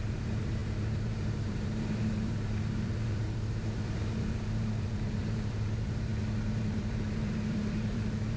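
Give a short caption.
Piston engine and propeller of a single-engine light aircraft heard from inside the cabin in flight: a loud, steady drone that holds one pitch throughout.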